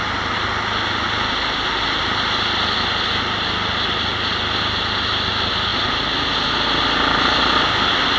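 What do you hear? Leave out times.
Engine of the vehicle carrying the camera running steadily at road speed.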